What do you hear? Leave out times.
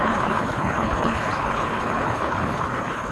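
Distant rumble and hiss of an approaching JR Freight EF210 electric locomotive and its container wagons, steady and slowly easing off a little.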